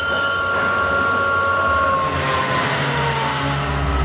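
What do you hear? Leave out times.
Siber Hegner bed-type vertical milling machine running on its variable-speed drive, with a steady whine.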